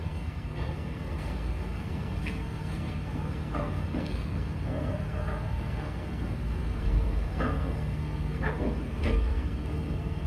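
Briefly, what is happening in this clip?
Low steady rumble of vehicle engines running in the background, with scattered faint clicks and knocks.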